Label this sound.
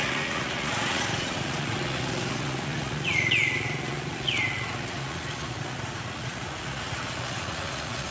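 vehicle engine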